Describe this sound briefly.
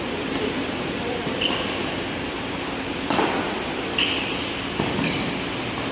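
Badminton rally.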